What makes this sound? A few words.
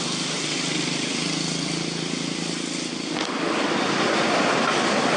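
ambient noise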